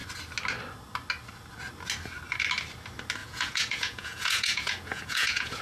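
Small plastic pick scraping and clicking inside the hard plastic hair-extruder of a Play-Doh pony toy while stuck Play-Doh is dug out of it: a run of irregular light clicks and scratches.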